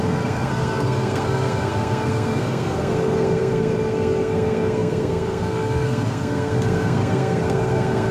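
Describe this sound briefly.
Self-propelled crop sprayer running steadily as it drives through a field while spraying: a continuous engine hum with a constant whine over it.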